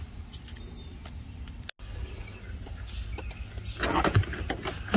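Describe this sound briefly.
Plastic interior trim of a Saturn Sky being handled and pried off at the door sill and door pillar: scattered clicks, knocks and rustles over a steady low rumble.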